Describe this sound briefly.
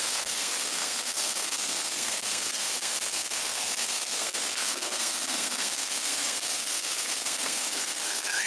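Sleet falling on dry leaves and grass, a steady fine hiss.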